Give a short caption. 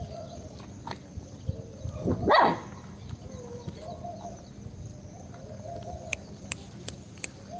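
Dogs barking and yelping a few times.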